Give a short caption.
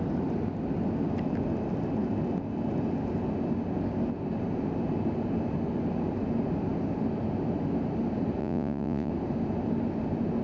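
Airbus A380 cabin noise during the climb after takeoff: a steady low rush of engine and airflow noise from the Engine Alliance GP7200 turbofans, heard from a window seat over the wing.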